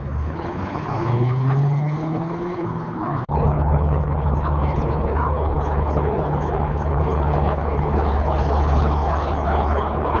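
A car driving past with its engine note rising as it accelerates. After a sudden cut, a steady low drone runs on under people talking.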